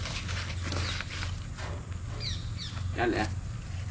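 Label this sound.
plastic sack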